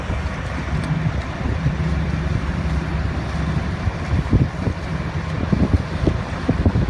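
Wind rumbling on the microphone, in sharper gusts during the second half, over the low, steady drone of passing motor yachts' engines.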